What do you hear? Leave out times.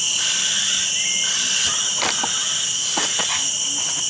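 Steady, high-pitched drone of forest insects, with scattered short bird calls.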